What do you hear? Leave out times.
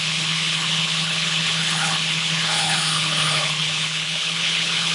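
Makita angle grinder, mounted in a bench stand, running at full speed while its abrasive disc grinds into a small steel part held in locking pliers: a steady motor hum under a loud, harsh hiss of metal grinding.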